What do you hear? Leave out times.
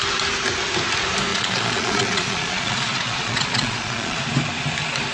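H0 scale model train, a Roco class 35 steam locomotive model hauling double-deck coaches, running along the layout's track: a steady whir of the small motor and rolling wheels, with occasional faint clicks.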